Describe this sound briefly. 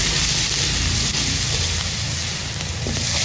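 Onions, garlic and tomatoes sizzling in hot oil in a wok as a spatula stirs them.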